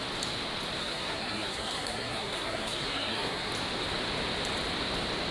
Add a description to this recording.
the waves, Inside the cave, birds